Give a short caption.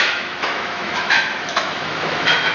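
Dish-return conveyor belt running with a steady rolling rattle, while dishes clatter in about five sharp knocks as plates are cleared from the belt.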